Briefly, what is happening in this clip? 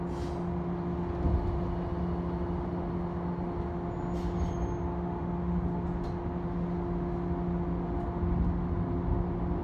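Steady electrical hum and rumble inside an electric commuter train carriage, holding one pitch, with a few scattered clicks and knocks.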